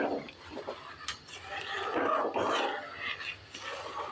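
Steel spoon stirring and scraping in a metal kadai of simmering milk, with a click about a second in. A voice in the background is loudest about two seconds in.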